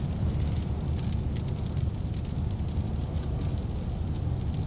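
Steady low rumble of a car driving on the road, heard from inside the cabin: engine and tyre noise.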